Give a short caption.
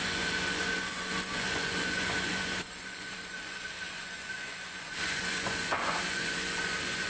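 Sawmill band saw running with a constant whine while cutting a large log; the sound swings between louder and quieter stretches several times.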